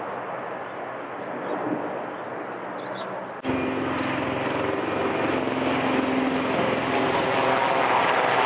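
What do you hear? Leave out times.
South African Air Force Oryx, Rooivalk and Agusta helicopters flying over in formation: a steady hum of rotor and turbine tones over a rushing wash.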